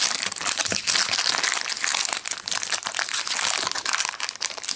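Metallic foil wrapper of a 2013-14 NBA Hoops trading-card pack crinkling as hands twist and peel it open: a dense run of quick crinkles, easing a little near the end.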